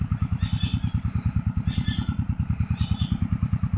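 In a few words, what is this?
insect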